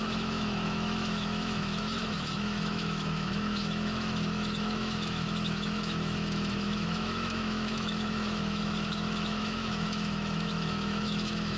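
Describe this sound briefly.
Polaris RZR side-by-side's engine running steadily at driving speed, its pitch shifting a little now and then with the throttle, heard from inside the open cab. Constant noise of tyres on a gravel track runs with it.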